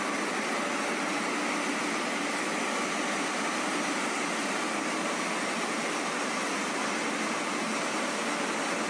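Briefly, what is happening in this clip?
High-speed BOPP film coating machine running, a steady, unchanging mechanical whirr.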